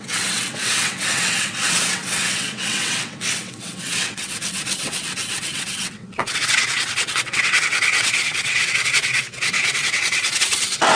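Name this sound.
belt grinder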